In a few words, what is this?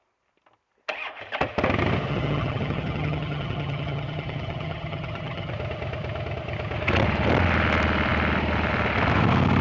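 motorcycle engine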